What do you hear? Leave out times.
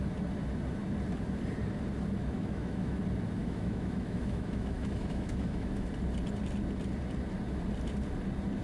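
Vehicle cabin noise while driving on snow-covered roads: a steady low engine drone with tyre and road rumble.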